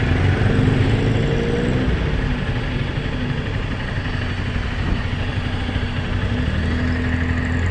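Motor vehicle engines running at low speed in street traffic, with an engine's pitch rising slightly about half a second in and again near the end.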